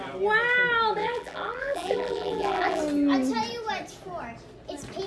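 Children's excited voices exclaiming and chattering over an opened present, including a long cry that falls in pitch about two seconds in.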